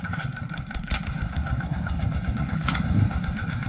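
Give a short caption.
Single-cylinder diesel engine of a two-wheel walking tractor running steadily under load as it pulls a plough through the soil.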